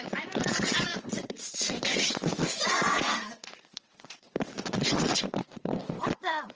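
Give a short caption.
Children's wordless voices.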